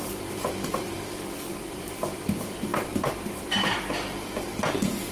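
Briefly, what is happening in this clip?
Hands kneading and pressing pita bread dough in a ceramic bowl.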